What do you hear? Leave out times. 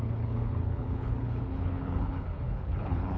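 Bus engine running under way, heard from inside the cabin with road noise.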